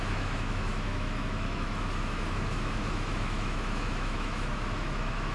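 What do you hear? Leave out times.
Crane truck's diesel engine running steadily to power its hydraulic crane, a constant low engine hum.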